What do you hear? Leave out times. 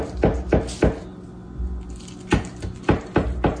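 A blade cutting through a baked lasagna in a disposable aluminium foil pan, giving a series of short sharp knocks and taps as it strikes the bottom and edges of the pan. The taps come in three bursts with short pauses between.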